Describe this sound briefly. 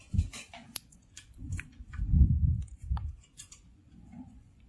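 Hands working on thin wires at a 3D printer's hot end.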